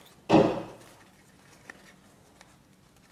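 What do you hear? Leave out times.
A4 printer paper being handled and folded by hand: soft rustles and small crinkles.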